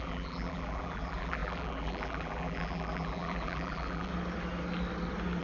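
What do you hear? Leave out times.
Embraer 120 twin turboprop on approach: a steady propeller drone that grows slowly louder as the aircraft nears. Birds chirp faintly over it.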